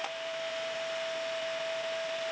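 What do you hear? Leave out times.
Vacuum cleaner running with a steady hum and hiss as it sucks grit off a shower pan.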